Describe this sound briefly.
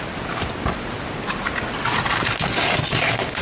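Thick slime being stretched and squeezed by hand.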